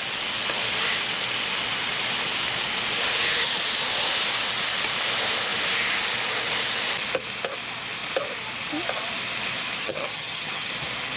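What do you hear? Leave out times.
Sliced meat frying loudly in a hot pan.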